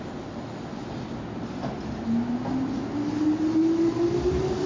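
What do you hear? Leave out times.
Keihan 8000-series electric train pulling out.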